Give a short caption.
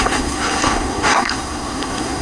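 Motorcycle gearbox shafts being turned and shifted by hand.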